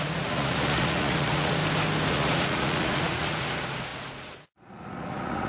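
Water churning and splashing in a boat's wake beside the hull, over the steady low hum of the boat's engine. About four and a half seconds in it drops out briefly, and a steadier hum with a few held tones follows.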